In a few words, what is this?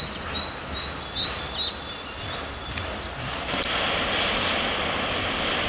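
outdoor ambience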